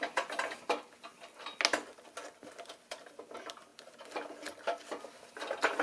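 Black rubber crawler track being worked over the painted steel wheels of a toy dozer by hand: irregular clicks, taps and rubbing of rubber against metal, coming in clusters.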